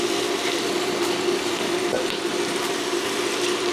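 Onions, celery and carrots sizzling steadily in butter in a Dutch oven as raw chicken thighs are laid on top, with a short knock about two seconds in.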